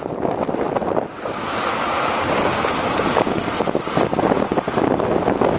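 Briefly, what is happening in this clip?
Inside a moving city bus: steady engine and road noise with frequent small rattles and knocks.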